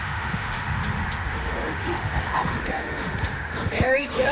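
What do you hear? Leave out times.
Hoofbeats of a horse cantering on sandy arena footing.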